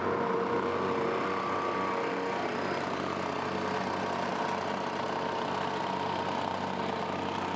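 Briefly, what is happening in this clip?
Asphalt paver's diesel engine running steadily at a constant pitch.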